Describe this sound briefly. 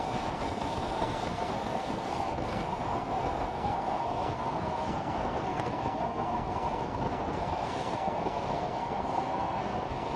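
Passenger train running at speed, heard from inside a carriage by an open window. The wheels on the rails make a steady, unbroken rumble with a constant high hum above it.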